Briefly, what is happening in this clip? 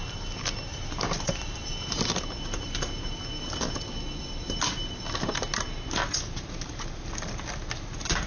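Raw crab pieces dropped into a wok of boiling chilli sauce and moved about with a spatula: irregular sharp clicks and knocks of shell and utensil against the pan.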